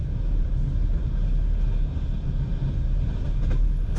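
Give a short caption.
A moving train's steady low rumble.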